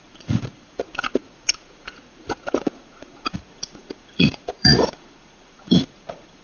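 Metal fork stirring and lifting noodles in a ceramic bowl: irregular soft clicks, knocks and short scrapes as the tines strike the bowl, a few with a brief ring. The loudest clinks come between about four and a half and six seconds in.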